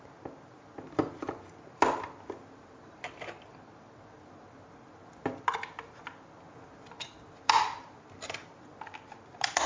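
Two batteries being pushed into the plastic battery compartment of a battery-powered doorbell, with a handful of separate clicks and knocks about a second or two apart as the cells seat against the springs and contacts and the back cover is clipped on near the end.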